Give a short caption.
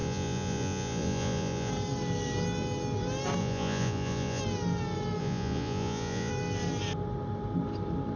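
High-speed rotary carving tool grinding out the lead-weight hole in a wooden fish decoy, its whine wavering in pitch as the bit bites into the wood.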